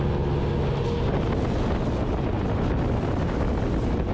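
Wind rushing over the microphone of a moving motorcycle, with the engine's low drone underneath, steady and loud throughout.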